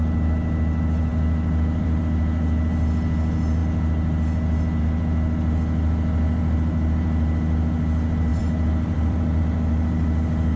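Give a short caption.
Diesel engine of a 1943 GE 80-ton switcher locomotive running steadily as the locomotive travels along the track.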